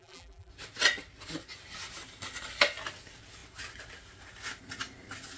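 Paper towel rubbing and rustling over a plastic model car body half, in soft, uneven scuffs with a couple of sharper ones.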